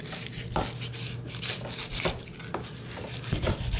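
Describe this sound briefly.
Knife slicing and scraping between a freshwater drum's fillet and its scaly skin on a wooden cutting board.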